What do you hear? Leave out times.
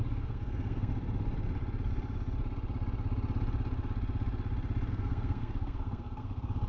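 Royal Enfield Himalayan's 411 cc air-cooled single-cylinder engine running steadily under way, a low, even pulse heard from the rider's seat.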